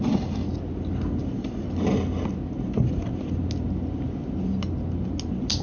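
Scattered light clicks and taps of a metal fork and a plate being handled, then a loud brushing noise lasting under a second near the end as the plate of noodles and boiled eggs is held right up against the phone.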